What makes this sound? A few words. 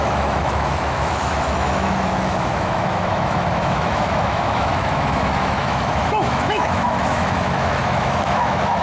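dog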